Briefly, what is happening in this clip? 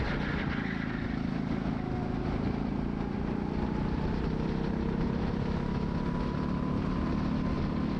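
Rental go-kart's Honda engine running steadily at speed, heard from onboard over a low rumble of wind and vibration. The engine note rises and falls gently as the kart speeds up and slows.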